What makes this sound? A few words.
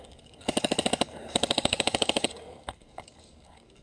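airsoft gun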